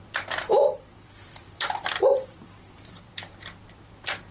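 Hard plastic clicks and taps from a YSL Rouge Sur Mesure lip colour device as its small colour cartridges are handled and pulled from their slots. Two duller pops come about a half and two seconds in.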